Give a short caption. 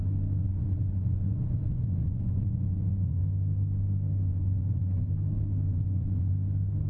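Diesel engine of a CAT 330 excavator running steadily at working speed while the boom and bucket dig, heard from inside the operator's cab as an even low hum.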